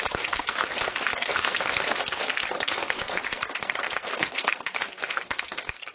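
Audience applauding: many hands clapping in a dense, steady clatter that fades out just before the end.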